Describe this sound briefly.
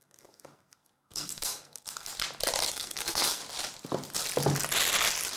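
Clear plastic shrink wrap being torn and crinkled off a small cardboard trading-card box.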